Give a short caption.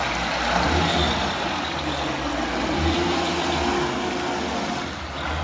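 Small remote-controlled net-towing boat driven hard through the water, its motor and propeller churning up a wake with a steady rushing noise and a faint steady hum.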